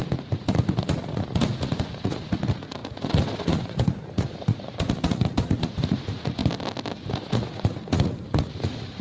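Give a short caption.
Aerial fireworks display: a dense, continuous barrage of bangs in quick succession from bursting shells.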